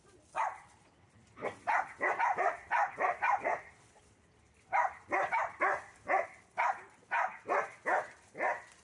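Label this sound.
dog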